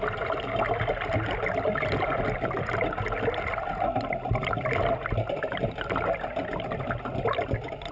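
Rushing, gurgling water with many small clicks and knocks, starting and stopping abruptly.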